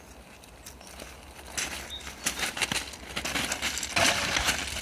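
Footsteps crunching on railway track ballast, then several sharp knocks about four seconds in, as a heavy piece of old wooden sleeper is handled over the stones.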